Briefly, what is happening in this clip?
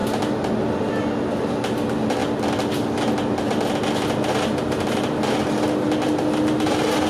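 Inside a moving double-decker bus: a steady drive-train drone with the bus body rattling throughout.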